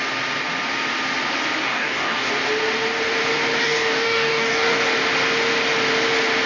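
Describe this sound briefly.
Disc brake on a brake test rig running in a wet-braking test: a steady loud rushing hiss of the rotating disc and machinery.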